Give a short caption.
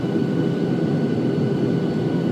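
Cabin noise of a Boeing 737-700 in flight: the steady roar of its CFM56-7B turbofan engines and the airflow.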